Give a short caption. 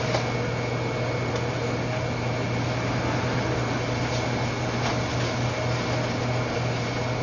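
Electric potter's wheel running at a steady speed: a constant low motor hum with a few faint, steady higher tones over it.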